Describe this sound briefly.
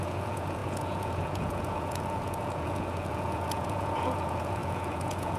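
Fire roaring steadily with scattered sharp crackles and pops.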